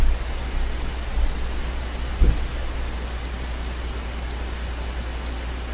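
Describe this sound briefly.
Scattered computer mouse clicks, a few faint sharp ticks, over a steady low electrical hum.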